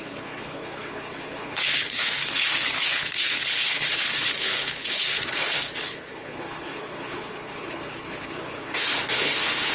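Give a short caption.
Arc welding on square steel tubing: a steady crackle in several separate runs.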